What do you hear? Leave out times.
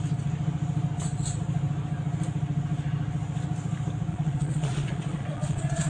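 Steady low machine hum with a rapid flutter, like a small motor running.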